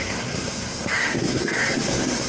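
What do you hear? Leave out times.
Wood fire crackling in a Thouswinds tent stove over a steady high hiss.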